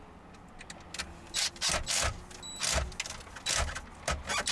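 Cordless drill-driver run in several short bursts, driving the screws that hold the aftermarket head unit in its mounting bracket. The bursts begin about a second in.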